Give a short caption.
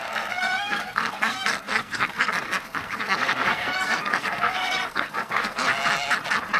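A flock of domestic geese and ducks calling together.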